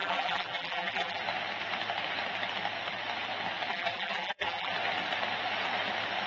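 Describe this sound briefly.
Ranger 2995 DX CB base station receiving on channel 17 (27.165 MHz AM), its speaker giving a steady hiss of open-channel noise.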